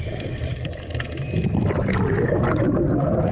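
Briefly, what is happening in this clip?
Scuba diver breathing through a regulator underwater.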